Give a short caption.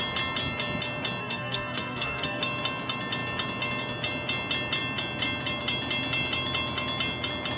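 Railroad grade-crossing warning bell ringing in fast, even strokes, the signal that a train is approaching and the crossing is active.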